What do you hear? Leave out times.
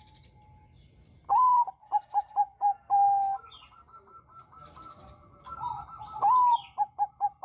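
A Bangkok-type zebra dove (perkutut) cooing.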